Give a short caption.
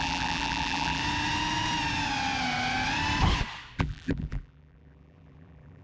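Brushless motors and propellers of a Cinelog 35 FPV cinewhoop drone whining at a steady pitch.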